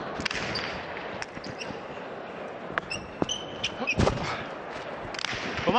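Jai alai pelota striking the fronton's walls and floor during a rally: sharp knocks at irregular intervals, the loudest about four seconds in.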